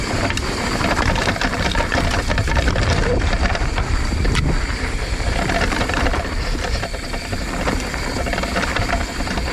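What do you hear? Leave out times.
Mountain bike riding down a rocky technical trail: tyres rolling over rock and dirt, with the chain and frame rattling and clattering constantly.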